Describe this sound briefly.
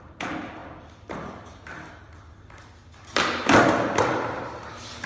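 Skateboard on a concrete floor: a series of sharp clacks and thuds as the board is popped and landed.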